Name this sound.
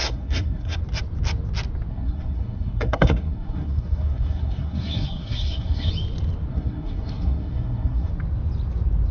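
impact wrench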